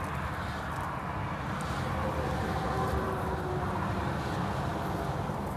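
Steady low rumble of motor vehicles, with no single event standing out.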